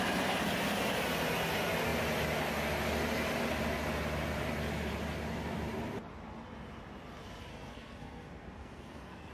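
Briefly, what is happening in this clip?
Ginaf multi-axle dump truck's diesel engine running as the truck drives through mud.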